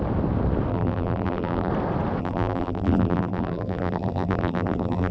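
Wind rushing over the camera microphone of a tandem paraglider in flight: a steady, loud, low noise with no pitch.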